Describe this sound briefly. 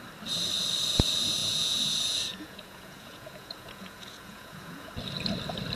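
Scuba regulator breathing underwater.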